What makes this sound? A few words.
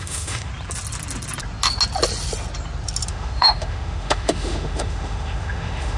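coffee grinder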